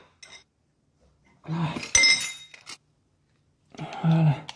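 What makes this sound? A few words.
blowtorch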